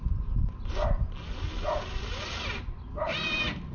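A dog whining and yipping in short bursts, with a high-pitched whine about three seconds in, mixed with brief sounds of a cordless drill at work.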